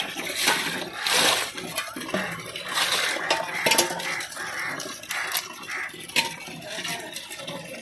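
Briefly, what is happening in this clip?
Water sloshing and splashing as raw crabs are rinsed by hand in an aluminium pot, with crab shells clicking and knocking against the metal pot at irregular moments.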